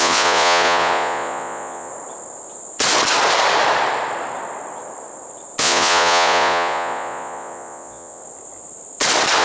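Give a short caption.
Five shots from a Derya MK-10 semi-automatic 12-gauge shotgun firing high-pressure Winchester slugs.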